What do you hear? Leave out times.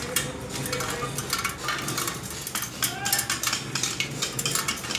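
Busy metallic clicking and clinking of a spoke wrench working the spoke nipples of a chrome spoked motorcycle wheel as it is trued, with voices in the background.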